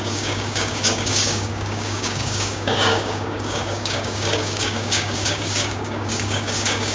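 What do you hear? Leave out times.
Scissors snipping through paper pattern sheets, with crisp paper crackling and rustling as the sheets are handled, irregular short crunches over a steady low hum.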